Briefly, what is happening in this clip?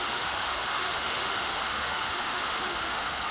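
Electric handheld polisher running against the polished metal inlet lip of an engine nacelle.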